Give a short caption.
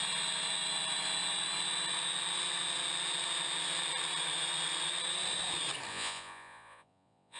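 A hexacopter's electric motors and propellers run with a steady whine.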